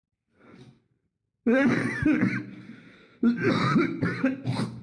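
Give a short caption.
A person coughing hard in two loud bouts.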